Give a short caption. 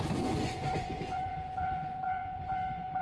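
Freight train of container wagons rumbling and clacking across a level crossing.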